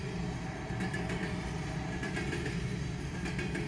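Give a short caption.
Coal train hopper cars rolling past at a grade crossing: a steady rumble of wheels on rail with a clickety-clack, heard from inside a car.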